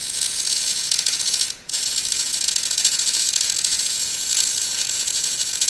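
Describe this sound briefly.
Electric arc welding on steel: the arc crackles and sputters steadily as a bead is laid.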